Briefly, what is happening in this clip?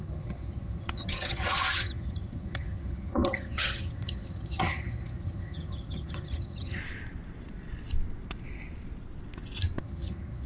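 Chicken skewers deep-frying in hot oil, bubbling and crackling steadily.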